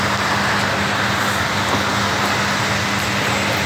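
Steady rain falling, an even hiss with a steady low hum underneath.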